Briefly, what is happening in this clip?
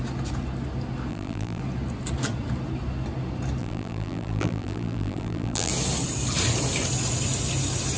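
Knife work and handling of a fish on a plastic cutting board over a stainless steel sink, over a steady low hum.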